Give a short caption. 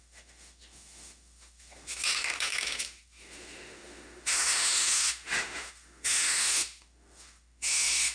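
Aerosol spray can of satin black rust-preventive paint hissing in about a dozen separate bursts.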